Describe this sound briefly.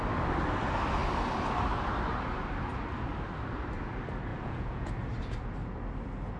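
Steady outdoor background rumble.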